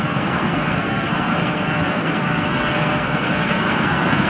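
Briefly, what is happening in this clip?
Go-kart engines running steadily as the karts drive around a track.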